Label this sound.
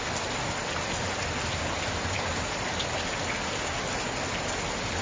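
rain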